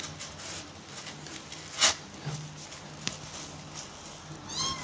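Mostly quiet room with a brief rustle about two seconds in and a tick a little later, then one short, high kitten mew near the end.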